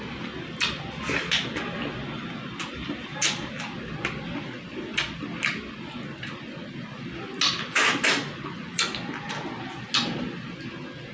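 Close-up eating sounds of snails in coconut milk being eaten from the shell by hand: irregular wet sucks, lip smacks and small clicks, with a louder run of them about seven and a half seconds in.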